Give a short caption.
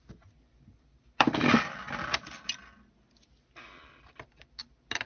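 Handling noise on a repair bench: a scatter of light clicks and clinks of small tools and parts.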